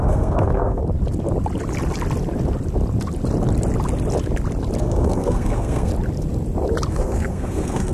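Wind rumbling across the microphone while afloat in a kayak, with small light splashes of water scattered through it.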